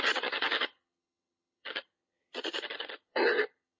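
Spirit box app on a phone sweeping through radio frequencies, playing choppy, garbled fragments of audio through the phone's speaker. There are four bursts cut off by dead silence: one of about a second at the start, a brief blip near the middle, and two short bursts close together near the end.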